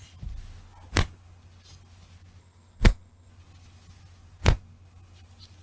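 Bra's elastic band snapping back with a sharp slap, three times at even intervals about two seconds apart.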